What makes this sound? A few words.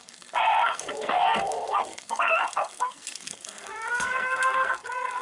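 chicken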